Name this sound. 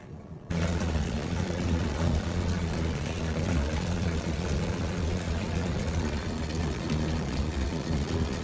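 bathtub faucet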